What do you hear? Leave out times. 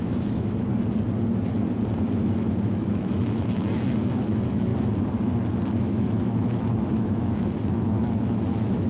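A honeybee winter cluster heard through a microphone pressed against the hive's upper entrance: a steady, low-pitched roar from tens of thousands of bees flexing their flight muscles to generate heat.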